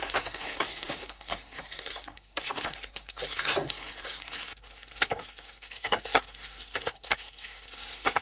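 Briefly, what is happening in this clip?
Cardboard box and plastic wrapping being opened and handled: rustling, tearing and crinkling with many sharp taps and clicks.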